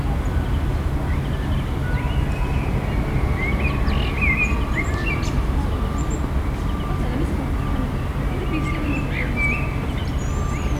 Jardin Botanique de Strasbourg par une journée ensoleillée